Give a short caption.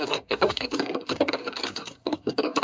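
A freshly landed pargo (red porgy) flapping on a fiberglass boat deck: rapid, irregular slaps and scrapes that go on without a break.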